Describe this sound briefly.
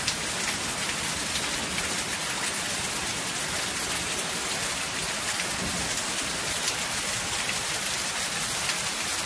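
Soft rain falling steadily on a zinc roof: an even hiss of rain dotted with many small, sharp drop ticks on the metal.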